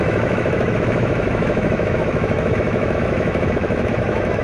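An engine running steadily close by: a loud, rapid, even chugging.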